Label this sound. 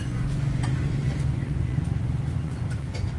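street traffic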